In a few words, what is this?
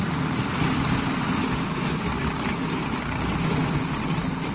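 tractor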